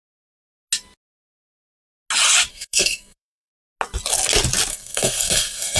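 Clear plastic shrink wrap being torn and crinkled off a trading-card hobby box: two short rips about two and a half seconds in, then steady crinkling and crackling from about four seconds on.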